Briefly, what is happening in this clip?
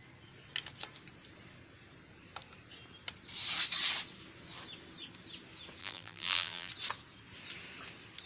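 A T-handle socket wrench loosening the bolts of a motorcycle engine's crankcase side cover, heard as scattered sharp metallic clicks and clinks as the tool seats and the bolts come out and are set down.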